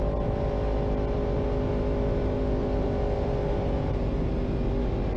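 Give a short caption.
Yamaha R1's inline-four engine through a Graves aftermarket exhaust, heard from the rider's seat under way.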